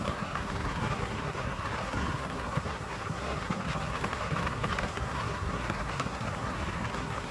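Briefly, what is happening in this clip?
Motorboat underway.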